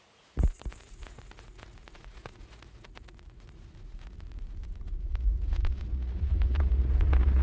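Stylus dropping onto a vinyl record on a Technics turntable: a sharp knock about half a second in, then scattered surface crackle and pops. A deep rumble swells up through the second half and becomes the loudest sound by the end.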